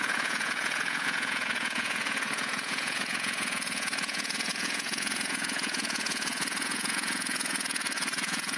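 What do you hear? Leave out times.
Nuffield 3/42 tractor's three-cylinder diesel engine idling steadily. It is running too rich and hunting a little, the owner says for want of a vacuum adjustment on the injector pump.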